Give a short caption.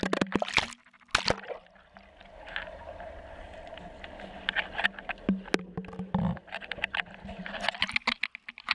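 Underwater pool sound heard through a GoPro: water gurgling and bubbling around the camera as a swimmer moves, with many sharp clicks and knocks.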